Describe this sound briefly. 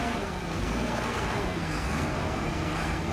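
Diesel engines of Shantui crawler bulldozers working under load in deep mud during a recovery push.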